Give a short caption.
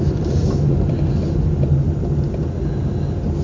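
Car engine running and tyres on the road, heard from inside the cabin while driving slowly.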